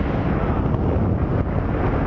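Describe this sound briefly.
Steady, loud rush of wind buffeting the camera microphone, heaviest in the low end, from the airflow of a tandem parachute gliding in low to land.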